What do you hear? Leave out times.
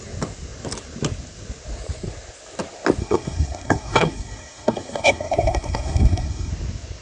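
Clicks and taps of a car's fuel filler flap being pressed and swung open.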